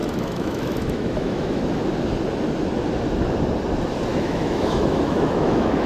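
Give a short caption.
Surf washing on the shore with wind rushing over the microphone, a steady low noisy rush that shifts abruptly in level a few times.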